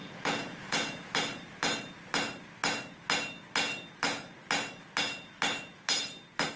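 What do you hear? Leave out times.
Hand hammer striking a red-hot steel bar on an anvil, forging out a leaf.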